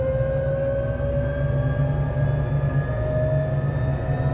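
BAC Strikemaster's Rolls-Royce Viper turbojet spooling up just after being started: a whine rising slowly and steadily in pitch over a steady low rumble, heard from inside the cockpit.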